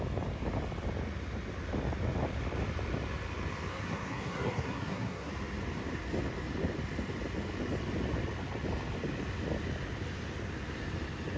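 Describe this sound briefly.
4x4 vehicle engine running steadily, with heavy wind buffeting the microphone.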